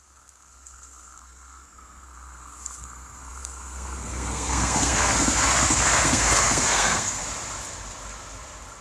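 Regional passenger train passing a level crossing: its rumble and wheel noise grow steadily, are loudest about halfway through, then die away as it moves off.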